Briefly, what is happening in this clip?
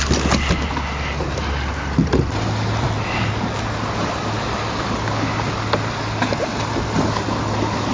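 Hooked sheepshead thrashing and splashing at the surface beside a kayak as it is brought in, with knocks on the hull.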